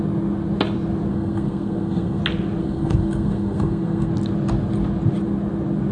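Sharp clicks of snooker balls as a shot is played and a red is potted, the loudest about half a second in and another about two seconds in, over a steady low hum.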